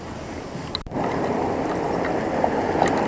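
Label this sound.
fishing reel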